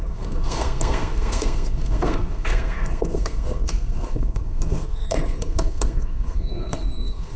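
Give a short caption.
A metal BGA reballing stencil and small tools being handled on a workbench: irregular light clicks, taps and scrapes.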